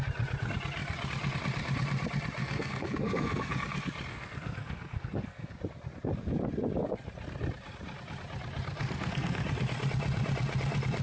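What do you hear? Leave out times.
Kawasaki Z650 motorcycle engine idling steadily.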